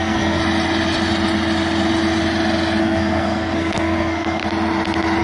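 RK55 tractor pulling a Case 3450 square baler, running with a steady engine hum. A few sharp clicks come in the second half.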